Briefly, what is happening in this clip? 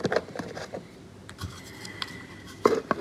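Plastic protein shaker bottles handled on a table: a lid is put on and the bottles are knocked and shifted, giving several short runs of clicks and taps.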